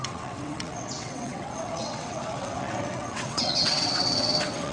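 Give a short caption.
Baby long-tailed macaque squealing: a few short, thin chirps.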